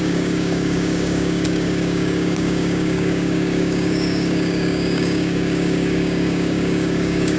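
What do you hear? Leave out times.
A small engine running steadily, a constant low hum, with a few faint clicks.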